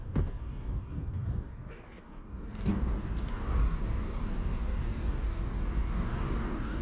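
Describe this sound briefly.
City street ambience.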